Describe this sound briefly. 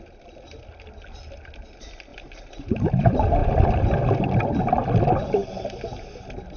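Scuba divers' exhaled bubbles heard underwater through a camera housing.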